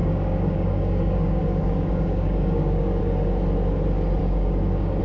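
Skid steer loader's engine running steadily and loudly, heard from inside the cab, as the loader works its pallet forks.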